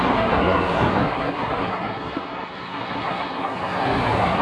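Wind rushing over a phone microphone, mixed with street traffic noise around a bus stop. A steady, noisy rush that eases a little in the middle.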